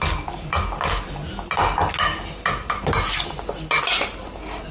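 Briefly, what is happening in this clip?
Diced vegetables being stirred into an oil-and-vinegar dressing in a round-bottomed mixing bowl, with a utensil scraping and clinking against the bowl in short, irregular strokes.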